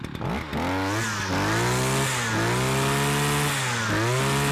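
BCH 400T brush cutter's two-stroke engine revved up from idle about half a second in and held at high revs, the pitch dipping briefly about three times as the throttle is eased and opened again.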